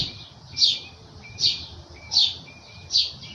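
A bird calling over and over: a short high chirp falling in pitch, repeated evenly about every three-quarters of a second, five times or so.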